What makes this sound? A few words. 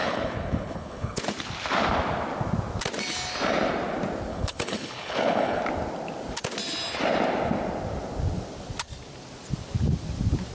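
shotgun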